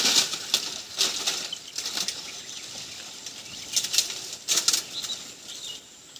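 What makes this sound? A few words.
palm fronds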